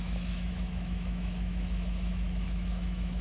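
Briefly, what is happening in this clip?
Steady low diesel rumble from a slow-moving freight locomotive.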